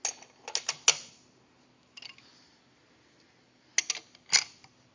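Steel chuck key clicking and clanking in the jaw screws of a large four-jaw independent lathe chuck. A cluster of sharp metallic clicks comes near the start and another pair about four seconds in. The jaws are being adjusted, loosening the low jaw and tightening the high one, to center the workpiece.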